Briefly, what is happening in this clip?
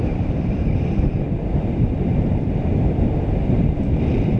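Loud, steady wind buffeting a GoPro microphone in the airflow of a paraglider in flight.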